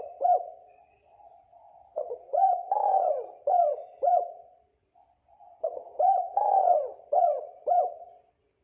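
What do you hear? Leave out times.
Spotted dove cooing.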